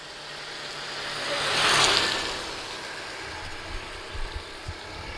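A motor vehicle passing close by on a rain-wet road: its tyres hiss, loudest about two seconds in, and then the sound fades away.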